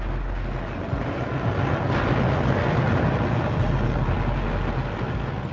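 Rumbling roar of an apartment block collapsing, floors pancaking, in an earthquake: a loud, deep noise that swells about two seconds in and eases near the end.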